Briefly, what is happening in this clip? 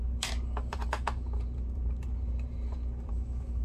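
Screwdriver clicking and tapping against an HP EliteBook's plastic bottom case as its case screws are loosened.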